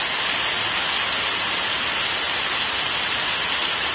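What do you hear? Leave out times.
Steady rain falling: an even hiss of drops that holds without a break.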